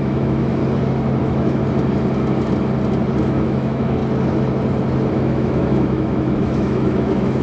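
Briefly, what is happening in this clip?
The Cummins ISC inline-six diesel engine and Allison B400R automatic transmission of a New Flyer D40LF transit bus, heard from inside the cabin while the bus drives along. The engine runs steadily.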